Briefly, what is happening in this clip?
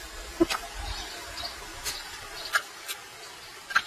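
Kitchen knife slicing lemongrass into thin rings on a wooden chopping board: a few scattered taps of the blade on the board.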